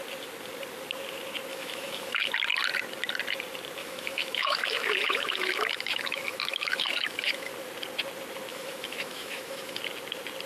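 Bubbling, churning water heard underwater, in two spells of crackling fizz about two and four and a half seconds in, over a steady hum and faint ticks.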